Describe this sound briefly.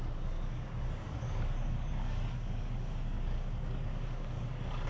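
Heavy-duty tow truck's diesel engine idling steadily, heard inside the cab.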